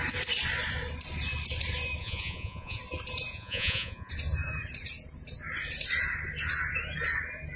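Birds chirping: a steady run of short, sharp, high chirps, about three a second, with softer, lower calls joining in the second half.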